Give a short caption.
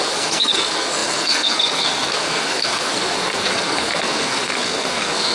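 Shallow rocky river rushing steadily.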